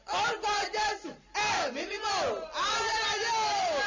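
Loud, impassioned shouted prayer. From about one and a half seconds in, several voices overlap in a sustained, gliding chant-like shout.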